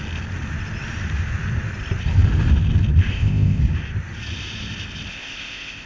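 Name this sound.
wind noise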